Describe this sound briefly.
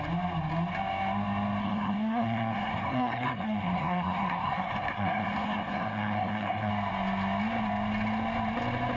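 Rallycross car's engine running hard under racing load, heard from inside the cabin, its pitch dipping briefly and climbing again many times through the lap.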